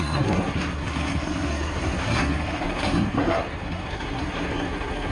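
Garbage truck engine running while the automated side-loader arm of a McNeilus ZR body lifts a wheeled waste cart and tips it into the hopper. The cart clatters about half a second in and again from about two and a half to three and a half seconds in.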